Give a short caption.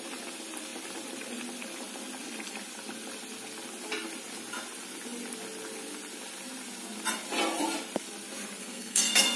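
Chhena jilapi deep-frying in oil in a metal kadai on a low flame, giving a steady sizzle.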